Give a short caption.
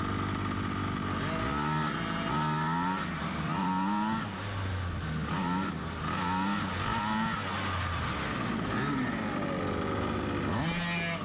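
The Primal MT Raminator's 50cc two-stroke reed-valve gas engine revving up and down again and again as the truck drives.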